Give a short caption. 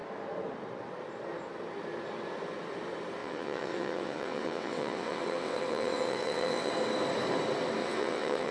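ODEG Stadler KISS double-deck electric multiple unit running past.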